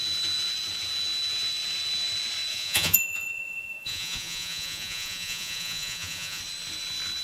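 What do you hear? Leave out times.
Small electric LEGO train motor whining steadily, with rattling gear noise, as it drives the train up a steep track under load.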